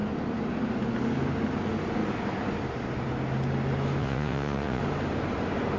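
1997 Chevrolet K1500 Z71 pickup driving, heard from inside the cab: a steady low fuel-injected V8 hum under tyre and road noise. The rush of noise grows briefly about six seconds in.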